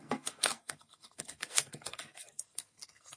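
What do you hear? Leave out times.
Small cardboard box being opened by hand: an irregular run of scrapes, clicks and rustles as the flap is pulled back and the contents are slid out.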